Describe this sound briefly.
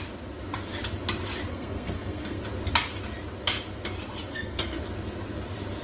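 A metal cooking spoon stirring and scraping in a stainless steel frying pan of scrambled egg and bitter gourd, with irregular clinks against the pan. Under it the food is sizzling.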